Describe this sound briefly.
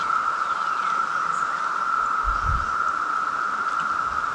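A Brood X periodical cicada chorus: a steady, unbroken high drone.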